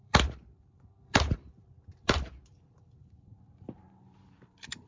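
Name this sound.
pistol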